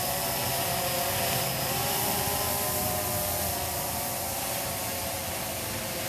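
Blade 350QX quadcopter's brushless motors and propellers whining steadily as it hovers overhead, the pitch shifting a little about one and a half seconds in as the motors adjust.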